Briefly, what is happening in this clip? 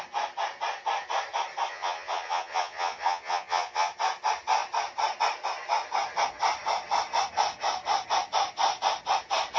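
Model of Tweetsie steam locomotive #12 chuffing in a fast, steady beat as it runs.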